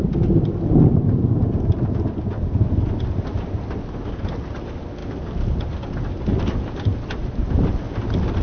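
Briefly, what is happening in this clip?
Gusty thunderstorm wind buffeting the microphone in uneven surges.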